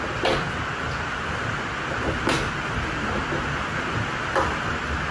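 Three short sharp clicks about two seconds apart as the wire body clips are pulled from the body posts of an RC car's shell, over a steady faint hiss.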